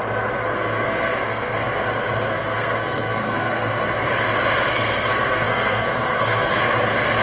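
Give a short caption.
Southern Pacific diesel freight locomotives working uphill, a steady engine drone that grows louder as they approach.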